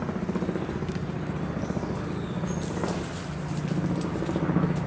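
Steady low drone of a motor or engine running, in fast even pulses, with a few faint ticks over it.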